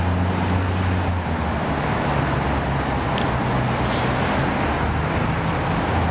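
Steady city traffic noise: a constant rumble of road vehicles with a low engine hum that shifts in pitch as vehicles pass.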